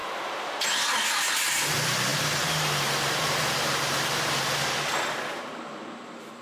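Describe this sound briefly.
Turbocharged Jeep 4.0 inline-six engine run up and held at a fast, steady speed during cam break-in, under a loud rush of air noise.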